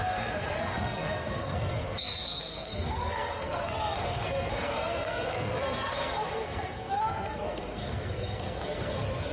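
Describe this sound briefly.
Basketball being dribbled and bouncing on a hardwood gym floor during a game, amid many overlapping voices of players and spectators calling out, echoing in the gym.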